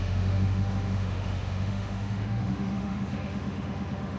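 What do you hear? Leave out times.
A car engine idling steadily.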